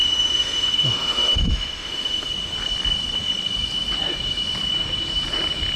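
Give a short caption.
Insects droning in one steady high-pitched tone, over low rumbling noise.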